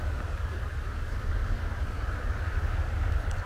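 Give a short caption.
Light rain falling steadily, a soft even patter with a few faint drop ticks, over a low steady rumble.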